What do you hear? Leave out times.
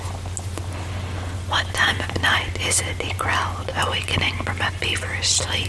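A person whispering, reading the story aloud in soft phrases with short pauses, over a steady low hum.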